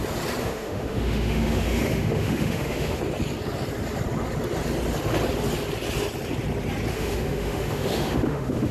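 Wind buffeting the microphone on the open deck of a moving boat, over a steady low engine hum and the sea washing against the hull.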